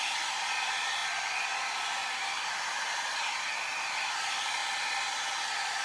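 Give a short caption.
Hair dryer running steadily, blowing wet acrylic paint across a canvas in a Dutch pour.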